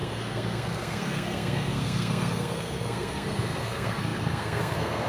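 A motor vehicle running past on the road, its engine hum building to a peak about two seconds in and then easing off.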